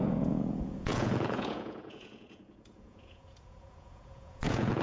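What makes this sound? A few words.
revolver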